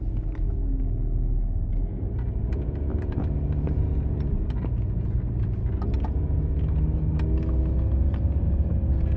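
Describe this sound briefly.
Van engine and road rumble heard from inside the cab while driving slowly, the engine's pitch rising and falling as it speeds up and eases off, with scattered small clicks and knocks.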